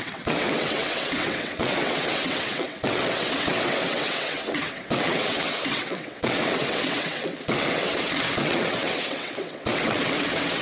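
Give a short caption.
Aerial fireworks bursting in a rapid barrage.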